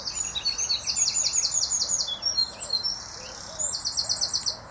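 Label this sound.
songbird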